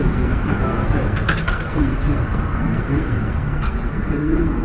berlin: friedelstraße - the city, the country & me: night-time ambience
night owls, waitress of a café securing the tables and chairs outside with cables, cars passing by
the city, the country & me: february 27, 2014